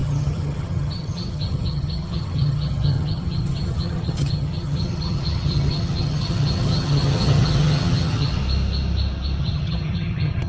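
A cricket chirping in a steady, even train of about four chirps a second over a low rumble; both cut off abruptly near the end.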